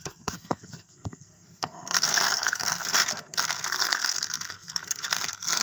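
Close handling noise: a few soft clicks, then from about two seconds in a dense crackling rustle of many small clicks.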